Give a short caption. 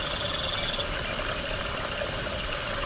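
A night chorus of animal calls: several high-pitched calls pulse over and over at an even rate.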